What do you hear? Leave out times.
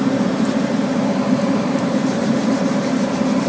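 A steady low machine hum with an even hiss over it.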